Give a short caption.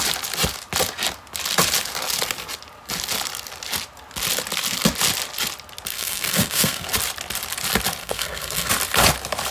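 A plastic padded mailer crinkling and tearing as it is opened by hand and with a small knife.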